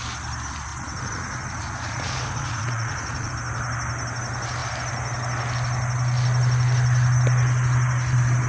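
Insects chirring steadily in the grass, a high, finely pulsing trill, over a low steady hum that grows louder in the second half.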